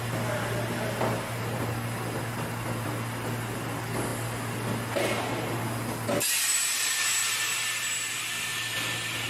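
Semi-automatic PET bottle blow moulding machine: a steady hum with a few knocks as preforms are handled, then about six seconds in a sharp clack followed by a steady high hiss of compressed air, the blowing stage of a 5-gallon bottle.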